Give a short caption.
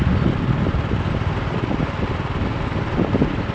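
Wind buffeting the microphone over the steady rumble of street traffic.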